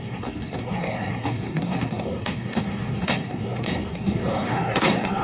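Laptop keyboard keys clicking irregularly as a hand presses along a freshly refitted Dell Inspiron N4050 keyboard to seat it in its frame, with one sharper click about four and a half seconds in.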